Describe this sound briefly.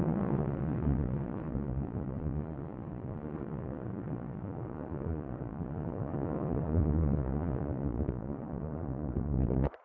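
Aircraft engine roar as a plane flies past, a loud continuous rumble that swells and eases several times.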